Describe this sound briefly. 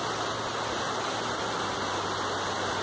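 Heavy rain falling steadily, an even, unbroken hiss of the downpour.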